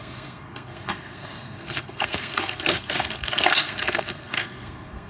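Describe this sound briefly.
Clear plastic wrapping crinkling and tearing as it is cut open with a small knife and pulled off by hand.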